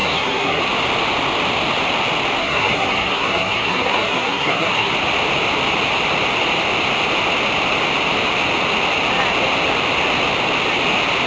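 Dunhinda Falls, a tall waterfall, pouring down a cliff into a gorge: a loud, steady rush of falling water that never lets up.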